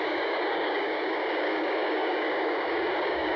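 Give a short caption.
VHF FM radio receiver hissing with open-squelch static while tuned for the International Space Station's downlink, no voice coming through yet.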